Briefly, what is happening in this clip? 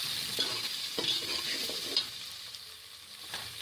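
Garlic, ginger and whole spices sizzling in hot oil in a steel pot while a metal ladle stirs and scrapes through them.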